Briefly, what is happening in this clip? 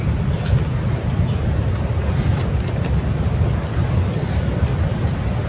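Steady, high-pitched insect chorus, crickets or cicadas, over faint low background noise.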